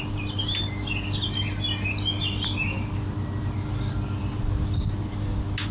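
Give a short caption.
Small birds chirping and twittering in quick, gliding notes, busiest in the first two-thirds, with a few sharp clicks and a steady low hum underneath.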